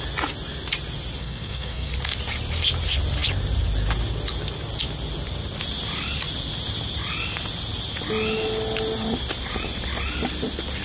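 A steady, high-pitched chorus of insects, with scattered small clicks and smacks of eating grilled fish by hand, mostly in the first half.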